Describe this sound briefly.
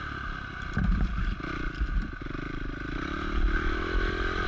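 Honda CRF250X's single-cylinder four-stroke engine pulling at low speed on the trail, its pitch rising and falling with the throttle. Knocks and clatter from the bike bouncing over rough ground.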